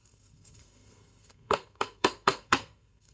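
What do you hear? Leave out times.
Sharp plastic taps and clicks from a sleeved trading card being worked into a rigid clear plastic top loader, in three quick runs of taps with light rustling between.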